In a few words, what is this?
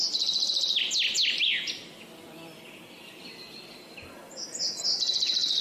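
songbird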